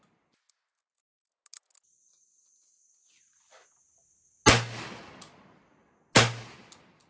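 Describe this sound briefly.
Stoeger M3000 semi-automatic 12-gauge shotgun firing heavy hunting loads.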